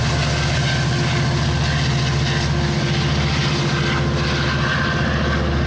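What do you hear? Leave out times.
Amtrak EMD F59PHI diesel-electric locomotive's engine running under power as the train pulls away, with a steady low drone and wheel-and-rail noise from the passing cars.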